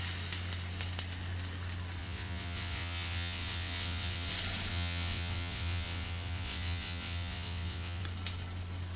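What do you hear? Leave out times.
Sweet-corn pancake batter sizzling in hot oil in a heavy-bottomed steel pan as it is poured in and spread with a steel ladle.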